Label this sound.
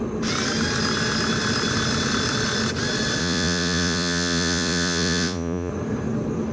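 toy motor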